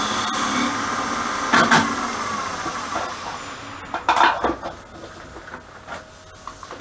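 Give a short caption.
Wood lathe running while a small dovetail scraping tool cuts a chuck recess into the face of a spinning wooden disc blank: a steady cutting hiss over the motor hum, with a few knocks.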